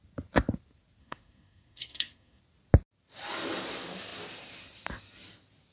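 A few light clicks and knocks of handling, then a wooden specimen drawer sliding out of a metal storage cabinet: a scraping slide of about two seconds that fades, with a small knock partway through.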